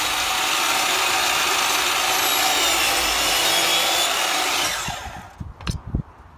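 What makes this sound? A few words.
mitre saw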